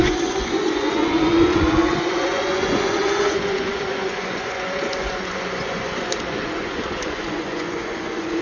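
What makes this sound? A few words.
electric scooter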